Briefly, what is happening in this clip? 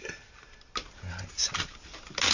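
Scattered clicks, crackles and knocks of a thin black plastic takeaway container being handled and worked, with hand tools knocking on the floor mat.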